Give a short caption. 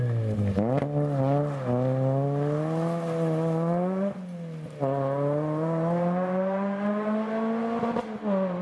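Peugeot 206 rally car's engine revving hard as it accelerates away.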